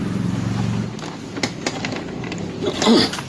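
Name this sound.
human voice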